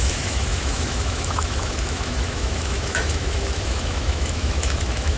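Bacon sizzling in a small pan held over a wood-burning camp stove, a steady frying hiss with a few sharp crackles from the fire, over a low steady rumble.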